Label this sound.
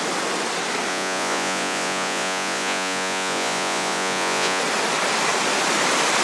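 stream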